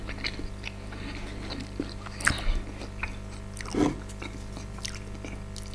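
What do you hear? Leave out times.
A person chewing a mouthful of food with the mouth closed, with scattered small wet clicks and smacks.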